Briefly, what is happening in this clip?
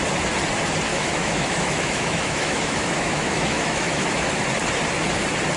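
Steady rain falling on garden plants, puddles and wet ground: an even hiss with no breaks.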